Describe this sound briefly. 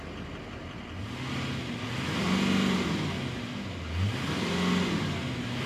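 2015 Chevrolet Silverado 2500HD's 6.6-litre Duramax V8 turbodiesel, heard from inside the cab.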